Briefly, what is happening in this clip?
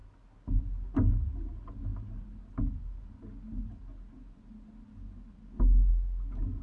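Sculling shell being rowed.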